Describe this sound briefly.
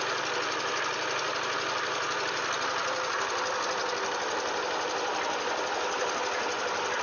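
Small stationary engine of a concrete mixer running steadily, turning the mixer drum through its belt pulley.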